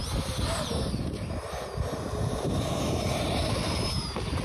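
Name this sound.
ducted fan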